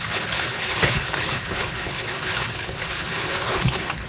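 Rustling and scraping of hands rummaging through a cardboard box of packing material, with scattered small clicks and a couple of light knocks.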